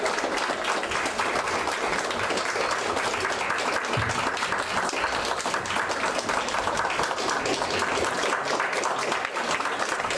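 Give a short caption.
Audience applauding: a dense, steady wash of many hands clapping.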